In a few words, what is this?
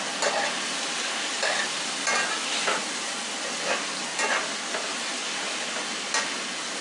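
frying food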